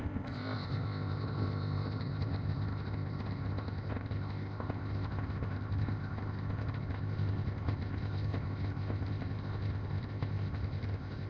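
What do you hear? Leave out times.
Tractor engine running steadily under load while pulling a loaded forage wagon, a constant drone, with wind on the microphone.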